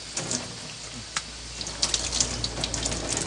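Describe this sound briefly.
Kitchen tap running into a stainless-steel sink while small sardines are rinsed under it by hand, water splashing off the fingers and fish in quick irregular spatters.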